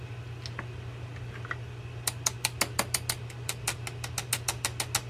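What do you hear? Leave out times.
Screwdriver tapping rapidly against a Daiwa Saltist level-wind reel to vibrate its level-wind pawl loose.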